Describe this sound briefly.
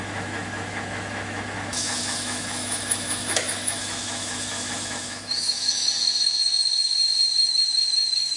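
Metal lathe running while machining a stainless steel part, with a steady gear hum and a high cutting whine in two stretches. The sound changes abruptly a few times.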